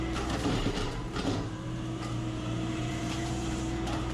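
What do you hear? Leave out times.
A machine's engine running steadily with a constant droning hum.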